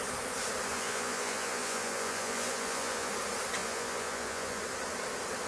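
Steady buzzing hum of a honeybee swarm of about ten thousand bees crowding over the frames of an open hive box. It is an even hum of calm bees, not aggressive ones.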